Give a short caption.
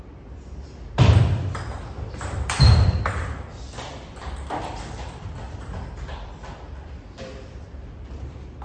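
Table tennis rallies: the ball clicking off the rackets and the table in quick runs of short, sharp hits.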